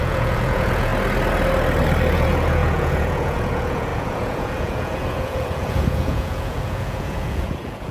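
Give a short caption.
Cars and vans in a slow procession driving past over a wet cobbled lane, engines running.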